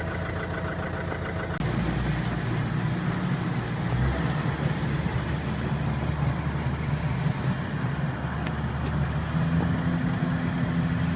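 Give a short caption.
An engine idling steadily with a fast, even pulse.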